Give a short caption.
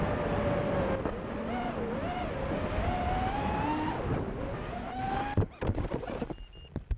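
FPV racing quadcopter's brushless motors whining in flight, the pitch rising and falling with the throttle.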